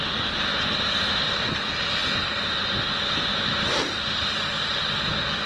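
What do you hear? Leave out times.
Fendt 930 tractor's six-cylinder diesel engine running steadily under load, pulling a seed drill and press across ploughed ground, with a steady high whine over the engine note.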